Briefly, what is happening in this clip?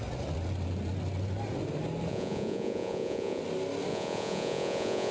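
Pickup truck's engine working hard under load as it pulls a weight-transfer sled.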